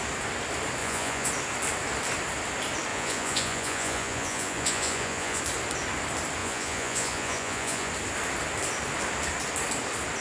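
Night insects trilling: one steady, high-pitched note held throughout over a soft hiss, with scattered light ticks.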